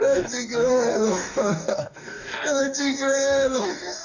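A man laughing helplessly, his voice stretching into a long, held wailing tone near the end.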